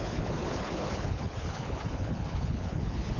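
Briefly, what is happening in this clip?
Small lake waves washing in over rounded cobble stones at the water's edge, with steady wind buffeting the microphone.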